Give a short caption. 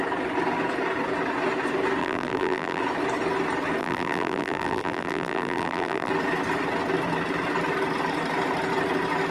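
Large engine lathe running.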